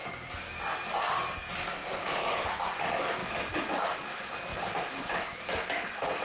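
Electric hand mixer running with its beaters in a ceramic bowl of chopped tomatoes, churning and knocking against the bowl in uneven swells.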